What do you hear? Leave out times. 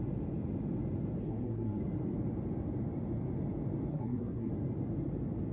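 Jet airliner cabin noise in flight: the steady, low-pitched drone of the engines and rushing air, heard from inside the cabin at a window seat.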